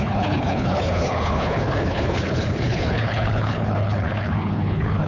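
Grumman F8F Bearcat fighter's radial piston engine and propeller droning loudly as it flies past, with a pitch that falls as the plane goes by.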